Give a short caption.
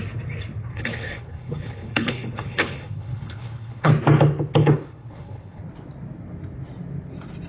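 Workshop handling noises: scattered light knocks, clicks and taps as wooden blocks, a wooden jig frame and a metal tool are set down and moved about on a table saw's metal top.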